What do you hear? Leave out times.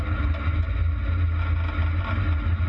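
Kart cross buggy engine running steadily at low speed.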